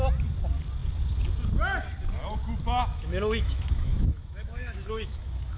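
Shouts and calls of high young voices across an open football pitch, several short calls a second at times, over wind rumbling on the microphone; the wind rumble drops away suddenly about four seconds in.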